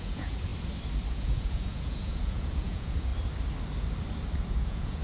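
Steady outdoor riverside ambience: a faint, even hiss with a low rumble underneath and a few faint ticks.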